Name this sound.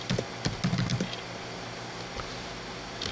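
keyboard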